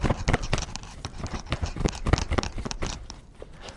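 A deck of tarot cards being shuffled by hand: a run of quick, irregular clicks and slaps of card on card.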